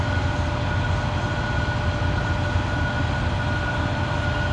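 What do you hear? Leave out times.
Idling double-decker tour bus engine.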